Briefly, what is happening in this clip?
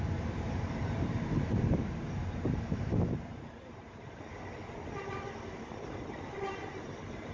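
R188 subway train approaching and running past on the track, its wheels rumbling and clattering on the rails.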